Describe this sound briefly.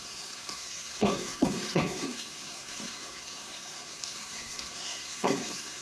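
A spatula stirring chicken curry in a pan, knocking against the pan in irregular clusters of sharp clicks, over the faint steady bubbling of the simmering sauce.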